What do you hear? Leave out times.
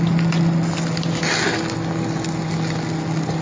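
Hamburger patties and meat sizzling over a charcoal grill, a steady crackle with occasional sharp pops, over a steady low hum.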